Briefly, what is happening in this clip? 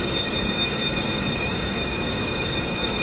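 Cab noise of an SNCB class 20 electric locomotive under way, a steady low rumble.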